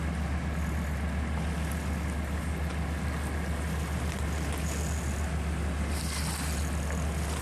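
Steady low drone of a boat engine running at a constant speed, with water noise over it and a brief hissing rush about six seconds in.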